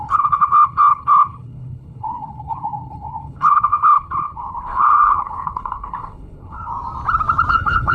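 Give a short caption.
Zebra doves (perkutut) cooing: phrases of fast, rippling staccato notes, one after another with short gaps. The calls are given as a female calling to a male.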